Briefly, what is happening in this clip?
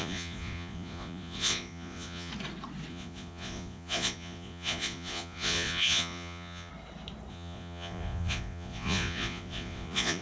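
Scattered clicks and small rattles of metal and plastic parts being handled inside a desktop computer case around the CPU cooler, with a few sharper clicks.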